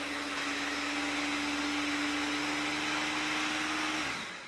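Electric hand blender with a chopper bowl running steadily, grinding walnuts, sunflower seeds and coconut into a paste. Near the end the motor is switched off and winds down.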